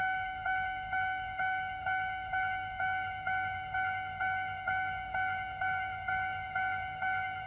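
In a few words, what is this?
level crossing bell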